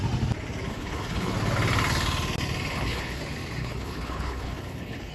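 Motor vehicle engine running under steady road and traffic noise; a louder vehicle passes about two seconds in.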